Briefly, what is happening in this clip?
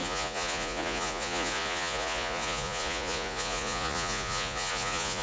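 Tube ice machine harvesting: freshly cut ice tubes clatter out of the chute into a plastic basin over the machine's running noise.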